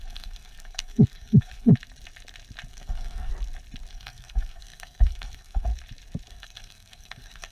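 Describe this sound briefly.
Underwater crackling and clicking over a rocky reef, with short grunts made in a spearfishing diver's throat to lure fish.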